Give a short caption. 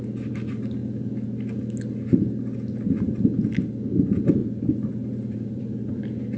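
Paintbrush scrubbing and dabbing paint onto a linen-covered lampshade, in scratchy bouts with pauses between, over a steady low hum.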